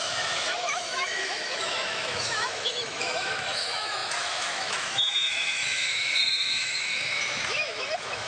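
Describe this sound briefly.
Basketball being dribbled and bounced on a hardwood gym court, with brief high squeaks of sneakers and indistinct shouts and chatter from players and spectators, echoing in the large hall.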